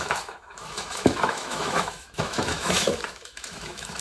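A cardboard delivery box being opened and handled: irregular rustles, scrapes and knocks, ending with an item in a plastic bag being pulled out.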